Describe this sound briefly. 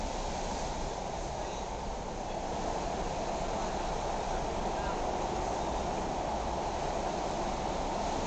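SEPTA Broad Street Line subway car running at speed through the tunnel, heard from inside the car.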